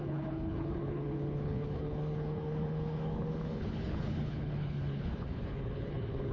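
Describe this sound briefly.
Kawasaki Ninja ZX-10R's inline-four engine heard from the rider's seat, its revs rising and falling as it accelerates and changes gear.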